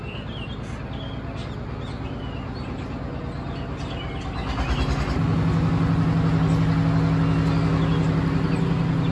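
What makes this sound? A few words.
birds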